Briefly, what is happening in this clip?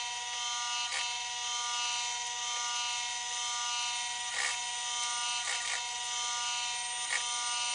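Industrial Singer sewing machine's electric motor humming steadily while a seam is sewn, with occasional short clicks.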